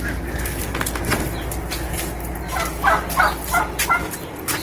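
Poultry calling, a quick run of about five short calls around three to four seconds in, over a low rumble that stops near the end and a few handling knocks.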